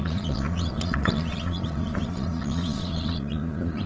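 Newly hatched chicks peeping inside an egg incubator: many short, quick, falling chirps, over a steady low hum.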